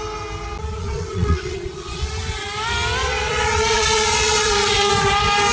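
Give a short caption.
Minion 220 mini quadcopter's four brushless motors and propellers buzzing in flight: a steady whine whose pitch wavers with throttle.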